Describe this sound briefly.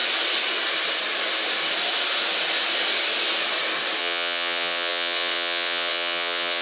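Steady rushing air noise from a blower running continuously at an even level, with a faint motor hum underneath.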